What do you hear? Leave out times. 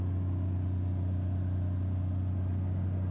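Steady low drone of a car driving at an even speed, engine and road noise with a few faint steady hums above it.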